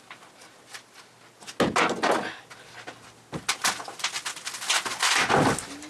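An old wooden floorboard being pried up off the joists: the wood creaks and cracks and the nails tear loose in three loud bursts, about one and a half, three and a half and four and a half seconds in.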